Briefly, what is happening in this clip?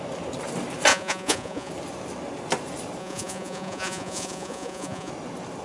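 JR Central KiHa 85 series diesel railcar heard from inside the passenger car as it runs slowly into a terminal platform.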